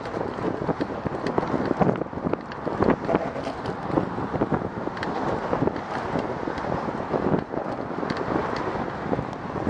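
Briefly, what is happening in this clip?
Wind rushing over a bicycle-mounted camera's microphone while riding, over a steady wash of traffic from the bridge roadway alongside. Frequent small clicks and knocks come through the whole time.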